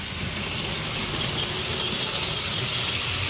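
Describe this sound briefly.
Model trains running on the layout: the steady whirring hiss of electric model locomotive motors and wheels on the track.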